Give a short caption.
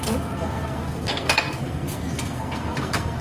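Restaurant kitchen at work: a steady noise from the lit gas range.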